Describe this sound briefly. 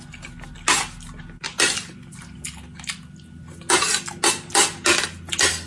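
Metal fork and spoon clinking and scraping on a ceramic plate during a meal, in irregular clusters of sharp taps, with chewing in between.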